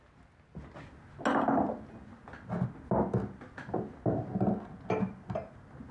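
Glass jars and paint containers clinking and knocking together as they are handled and moved about on a worktable, a run of irregular clinks and knocks.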